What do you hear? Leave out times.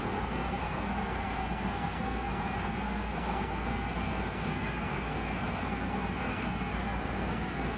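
Tobu 9050 series commuter train heard from inside the car as it runs through a subway tunnel at steady speed: a constant loud running roar with a steady humming tone from the traction drive.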